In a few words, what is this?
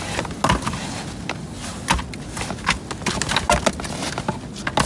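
wind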